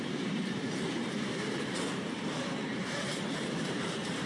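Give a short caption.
Freight wagons of a slow freight train rolling past: a steady rumble and rattle of wheels on the rails, with occasional brief high-pitched squeaks.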